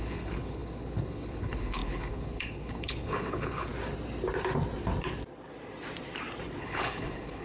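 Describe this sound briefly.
Kitchen handling sounds: scattered clinks and knocks of utensils against a plastic blender jar and a bowl while banana nice cream is scooped out.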